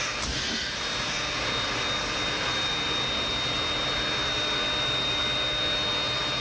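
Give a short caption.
5-axis CNC router spindle running at a steady high whine as its straight bit mills a carving.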